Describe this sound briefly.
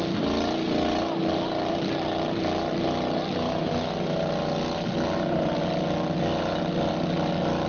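Engines of two quarter-scale pulling tractors running hard together, a loud steady drone that holds nearly constant pitch. They are working under heavy load, pulling against each other on a chain.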